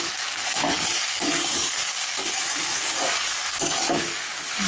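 Metal spatula stirring and scraping chopped beetroot, carrot and potato frying in oil in a metal kadai: a steady sizzle, with a few sharp clinks of the spatula against the pan.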